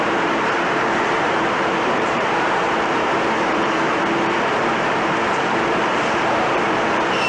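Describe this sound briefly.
Steady, loud noise hiss with a constant low hum underneath, and indistinct voices in the background.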